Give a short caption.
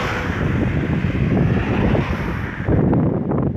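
Wind buffeting the microphone, with road traffic.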